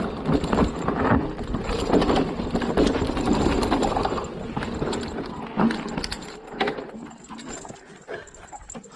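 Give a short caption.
Hardtail e-mountain bike riding down a dry forest trail: tyres rolling over dirt and roots, with the unsprung frame, chain and parts rattling and knocking over the bumps.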